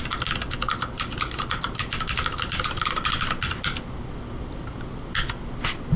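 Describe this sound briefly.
Fast, continuous typing on an Ergodox Infinity split mechanical keyboard with vintage Cherry MX Blue switches, a dense run of sharp clicky keystrokes.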